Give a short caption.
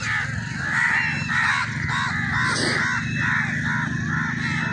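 A dense background chorus of many birds calling, short calls overlapping without a break, over a low steady rumble.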